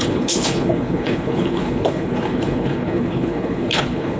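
Raw green apple being bitten and chewed close to the microphone: irregular crisp crunches, the loudest near the end.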